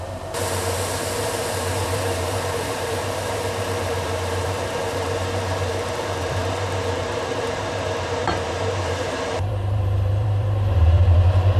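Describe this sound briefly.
Pancakes cooking in a frying pan on an induction hob.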